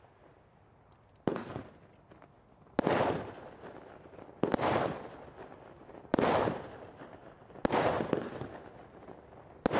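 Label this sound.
firework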